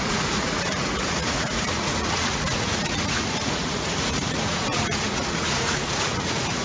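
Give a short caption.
Falling water rushing steadily, a dense even hiss with no breaks.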